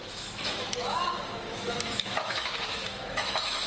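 Metal spoons clinking and scraping against plates while eating, a few short clinks over a busy room's background noise.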